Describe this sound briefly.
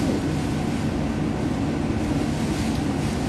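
Steady low background rumble and hum, with a few faint brief hisses.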